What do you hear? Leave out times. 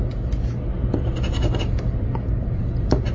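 A large metal coin scratching the coating off a scratch-off lottery ticket: quiet, steady scraping with a few faint clicks.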